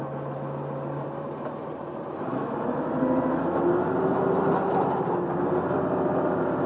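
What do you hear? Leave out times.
Track loader's diesel engine running, heard from the operator's seat.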